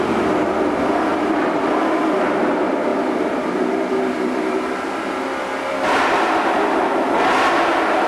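V8 engine with an aftermarket performance exhaust revving loudly in a parking garage. The revving eases a little in the middle, then comes back in sharp blips about five and a half seconds in and twice more near the end.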